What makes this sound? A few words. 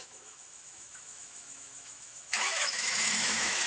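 generator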